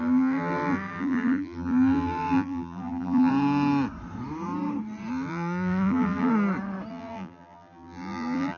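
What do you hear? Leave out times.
Several beef cattle mooing, one call after another and often overlapping.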